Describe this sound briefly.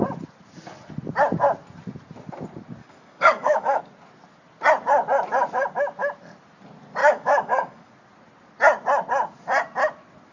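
A dog barking in repeated bursts of quick, high-pitched barks, about eight bursts with short pauses between them.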